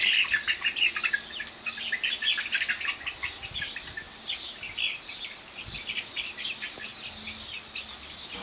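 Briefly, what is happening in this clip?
Chickens clucking and small birds chirping over and over.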